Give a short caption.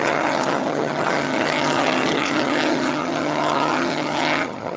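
Off-road race truck's engine running hard as it accelerates away over loose sand.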